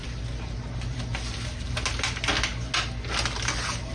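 Light, irregular taps and clicks of empanada dough rounds being handled and set out on a wooden countertop, the sharpest click a little before three seconds in, over a steady low hum.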